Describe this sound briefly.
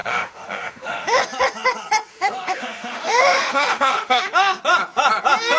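Several people laughing in turn, a man's voice and a child's among them: repeated, drawn-out mock-sinister villain laughs.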